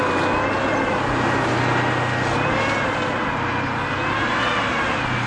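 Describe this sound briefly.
WZT-2 armoured recovery vehicle on its T-55-based tracked chassis driving off, its V12 diesel engine running with a steady low drone and a wavering, high-pitched whine over it. The sound slowly fades as the vehicle moves away.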